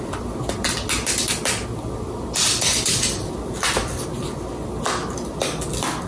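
Crusty Italian bread, toasted in olive oil, crackling and crunching as it is torn apart by hand, in a run of many small sharp crackles.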